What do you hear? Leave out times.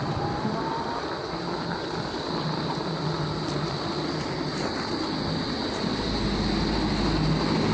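Electric bike's 750-watt motor whirring as it pulls away and gathers speed on a concrete road, its whine rising in pitch, with tyre noise and wind buffeting the microphone.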